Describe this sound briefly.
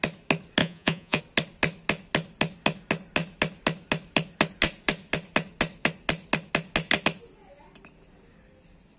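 Small ball-peen hammer tapping rivets to fix a friction lining onto a brake shoe, with the rivets backed on an upturned engine valve.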